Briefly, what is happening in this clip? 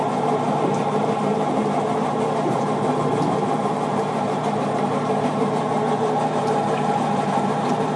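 A motor or engine running steadily, giving a constant hum with several fixed tones that never change.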